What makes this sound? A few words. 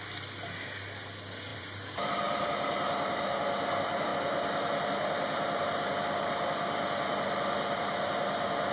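hair dryer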